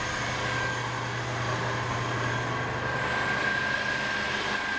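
Fire rescue truck's diesel engine idling steadily, a low hum with a steady high whine above it that grows stronger about halfway through.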